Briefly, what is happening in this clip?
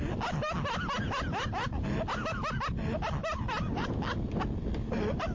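Triumph Speed Triple's inline-three engine running at steady highway cruising speed, under heavy wind rush and buffeting on a helmet-mounted microphone.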